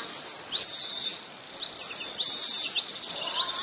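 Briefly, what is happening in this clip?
Insects trill and buzz steadily in high tones, with many short rising bird chirps.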